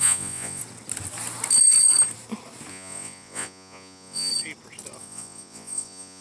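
Fishing reel in use: a short, high-pitched whirring squeal about two seconds in, the loudest sound, a shorter one near the middle, and scattered light clicks.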